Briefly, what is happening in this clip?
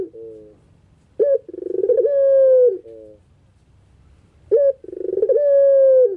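Puter pelung dove (domestic ring-necked dove) cooing in repeated phrases, about six in all.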